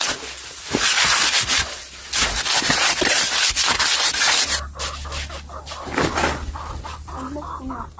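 Fast, rough scraping strokes for about five seconds, then quieter, with a chicken clucking a few times near the end.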